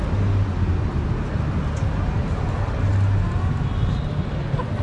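City street ambience: a steady low rumble of traffic with faint voices of passers-by.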